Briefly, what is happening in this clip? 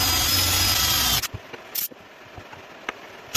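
Cordless drill boring holes into a wooden board.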